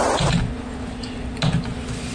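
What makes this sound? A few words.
whoosh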